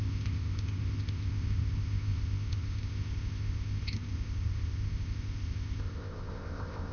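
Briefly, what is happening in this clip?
Lamborghini tractor's diesel engine running steadily at low revs.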